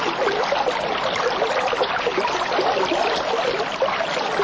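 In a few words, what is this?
water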